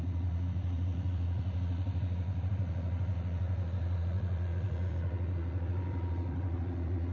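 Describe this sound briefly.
EMD diesel-electric freight locomotives passing close with their engines working under load, a loud steady low drone.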